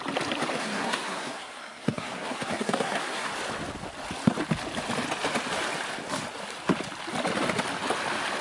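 Snow shovels scooping and pushing through slushy water in an open hole in the ice, a steady sloshing wash with scattered knocks and scrapes of the blades.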